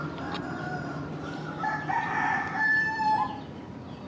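A rooster crowing: one long drawn-out crow about two seconds in, lasting about a second and a half and ending with a short bend in pitch, after fainter calls in the first second or so.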